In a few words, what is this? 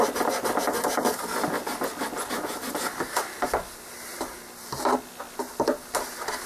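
scraping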